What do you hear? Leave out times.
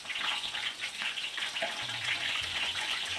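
Battered chicken pieces frying in hot oil in a wok: a dense, steady sizzle and crackle of bubbling, spitting oil.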